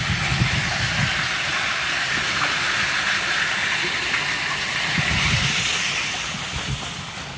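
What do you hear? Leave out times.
Rainwater runoff running along the gutter and pouring into a curb storm-drain inlet.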